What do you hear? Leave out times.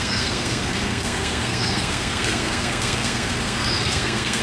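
Steady rain falling on the pool and patio, a constant even hiss.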